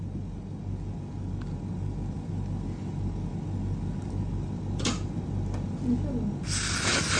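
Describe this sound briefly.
Dental air-water syringe blowing air onto the teeth.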